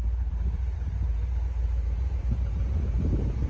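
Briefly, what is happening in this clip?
1963 Corvette's 327 V8 idling steadily with a low, even rumble, at its first start after sitting for at least four years.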